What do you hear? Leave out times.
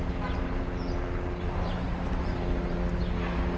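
City street traffic.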